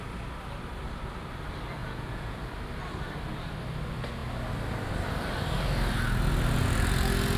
Zhongxing St., Dayuan Dist. - in the traditional market area
Walking in the traditional market area, traffic sound